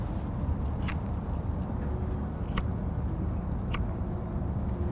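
A cigarette lighter struck three times, about a second and a half apart, in short sharp clicks over a steady low background rumble.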